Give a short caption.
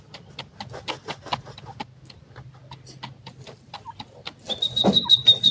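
Grey francolins dust-bathing in loose dry sand, with soft, irregular scratching and flicking clicks.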